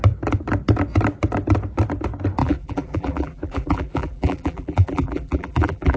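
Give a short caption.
Fingernails tapping quickly and irregularly on a plastic spray bottle of cleaner, a close, steady run of many small taps.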